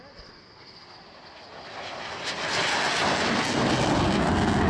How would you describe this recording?
two Mirage fighter planes are coming and going above our heads at high speed making everything vibrate, tearing the air into these saturated sounds.